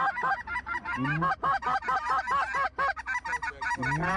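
Geese honking and clucking rapidly, several overlapping calls a second, with a lower rising moan about a second in and again near the end.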